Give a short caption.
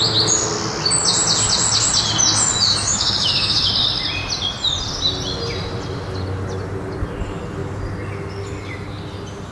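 Songbirds chirping and trilling, many rapid trills overlapping, over a steady low outdoor hum.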